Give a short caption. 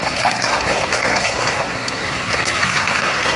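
Water sloshing and splashing in a wooden gold pan as it is swirled and dipped in shallow river water during traditional gold panning, with many irregular small splashes and trickles.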